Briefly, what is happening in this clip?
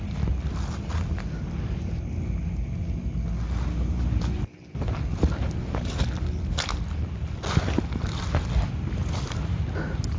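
Footsteps crunching and rustling through dry leaf litter and undergrowth, with scattered clicks and brushing, over a steady high-pitched drone.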